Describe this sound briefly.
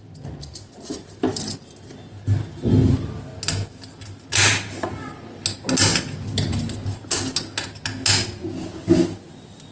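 Irregular clicks, taps and rattles of a plastic bulb holder being handled, with a small screwdriver turning its terminal screw to fasten a wire.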